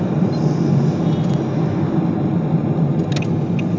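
Steady low rumble of a car's engine and tyres heard from inside the cabin while driving, with a few faint ticks near the end.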